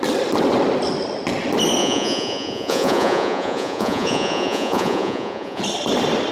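Squash rally: the ball is struck by rackets and smacks off the court walls every second or so, each hit echoing in the court, with sneakers squeaking on the wooden floor between hits.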